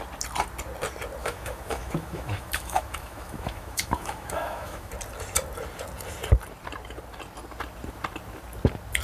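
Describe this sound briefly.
A person chewing spicy tteokbokki: chewy rice cakes and glass noodles, with many short sharp mouth clicks and smacks.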